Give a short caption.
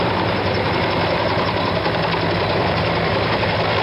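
Military helicopters flying low overhead: a steady, heavy rotor and engine noise.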